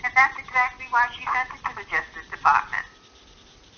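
Speech only: a faint, thin voice coming through a telephone line, talking for about three seconds and then stopping, leaving only line hiss.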